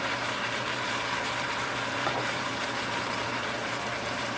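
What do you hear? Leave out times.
Mixed mushrooms sizzling steadily in a frying pan as they are stir-fried, with a steady low hum underneath.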